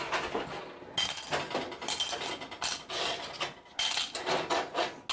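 Homemade oil-free baked corn chips rattling and crackling as they are handled and tipped into a bowl, with sharp clinks and clatters of dishes and kitchenware; the dry, brittle rattle is the sign that the chips are crispy.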